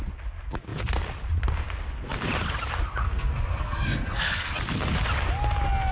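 Black-powder Böller salute cannons firing: four loud bangs and a fainter one, spaced about one and a half to two and a half seconds apart. Wind rumbles on the microphone throughout.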